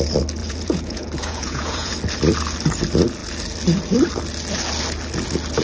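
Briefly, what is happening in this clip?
French bulldog chewing and gnawing on a cooked octopus tentacle, with irregular wet bites and mouth smacks. A steady low hum runs underneath.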